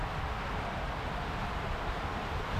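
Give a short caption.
Rushing water and a rider's tube sliding down an enclosed waterslide tube, a steady loud rumble with no let-up.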